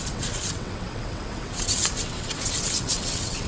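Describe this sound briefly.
Paper pop-up card rustling and crinkling as it is handled, folded and opened by hand: short irregular bursts.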